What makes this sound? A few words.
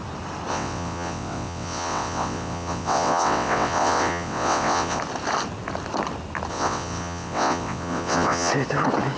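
footsteps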